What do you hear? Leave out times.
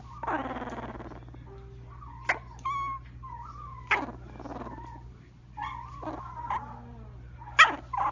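A sleeping puppy makes short sharp yips and longer whines in its sleep.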